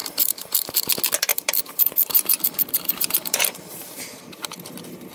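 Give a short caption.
Ratchet wrench clicking and metal tools clinking against metal in several short bursts while bolts are undone, with quieter stretches between the bursts.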